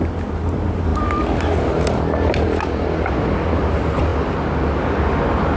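Steady low background rumble, with a few light clicks and rustles from handling orchid seedlings in a plastic seedling tray, about two to three seconds in.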